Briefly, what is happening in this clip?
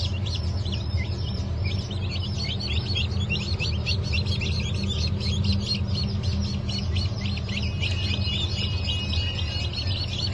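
A brood of newly hatched chicks peeping without pause, many overlapping high, thin cheeps, over a steady low hum.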